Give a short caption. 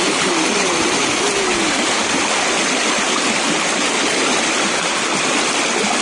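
Fast, shallow river rushing over rocks: a steady, even wash of running water.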